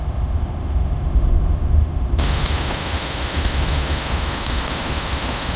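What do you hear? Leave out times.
Heavy rain falling, a dense steady hiss with scattered drop ticks.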